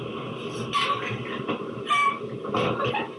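Steady rumble and hiss of a moving train heard from inside the carriage, starting abruptly a moment in, with a few short, loud voices over it.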